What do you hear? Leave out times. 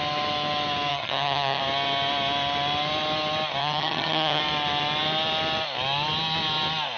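Stihl MS 381 two-stroke chainsaw cutting into the trunk of an old teak tree, its engine note sagging and recovering as the chain bites under load.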